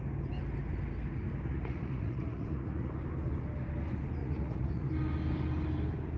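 Motorbike engine running steadily at low revs.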